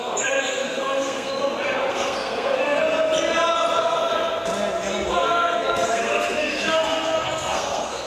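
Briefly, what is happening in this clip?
A handball bouncing on a hardwood sports-hall floor amid players' shouts and calls, with the reverberation of a large indoor hall.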